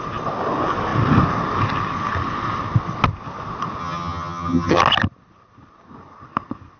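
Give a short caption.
Wind buffeting the microphone over surf washing across sea rocks, with irregular knocks and thumps from handling.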